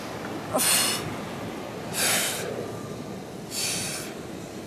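A woman's sharp breaths out, one with each crunch as she curls up, about every one and a half seconds: three short breathy exhales.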